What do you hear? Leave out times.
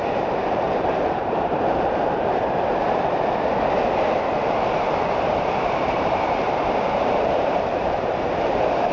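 Steady, loud rush of wind over a wing-mounted GoPro on a hang glider in flight, the airflow unbroken and unchanging.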